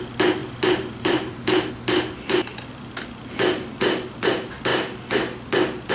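Hand hammer striking red-hot lawnmower-blade steel on an anvil in a steady rhythm of about three blows a second, with a short pause about halfway. Each blow has a brief high ring. The blows are forging the bevel along the blade's inside curve, which draws the blade straight.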